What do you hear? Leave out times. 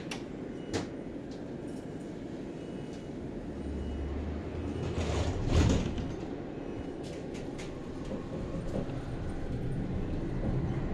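Interior running noise of a 2003 Iveco tram in motion: a steady rumble with occasional sharp knocks and clunks.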